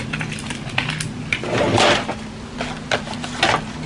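Clear plastic drawer organizers being handled, with scattered light plastic clicks and taps and one louder knock about two seconds in.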